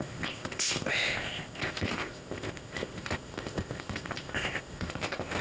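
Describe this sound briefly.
Handling noise as the camera and tripod are moved and reframed: a run of irregular clicks, taps and knocks.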